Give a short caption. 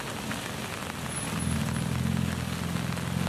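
Heavy rain falling steadily.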